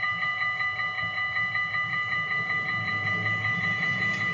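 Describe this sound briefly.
Railway level-crossing warning bell ringing rapidly and without a break over a low rumble.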